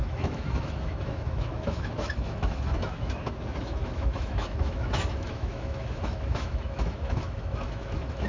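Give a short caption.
Narrow-gauge rail cars rolling behind the small motor car M-7: a steady low rumble of wheels on the track, broken by many irregular clicks and clanks, with a faint steady whine throughout.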